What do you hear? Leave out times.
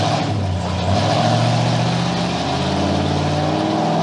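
Whipple-supercharged Mercury 525 big-block marine V8 running under load on an engine dyno.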